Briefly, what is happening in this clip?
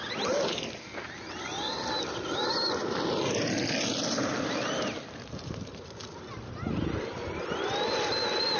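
Electric RC truck driving over gravel: its motor whines, gliding up and down in pitch as the throttle is worked, over the crunch of tyres on loose stones. The sound swells and fades in waves as the truck speeds up and slows down.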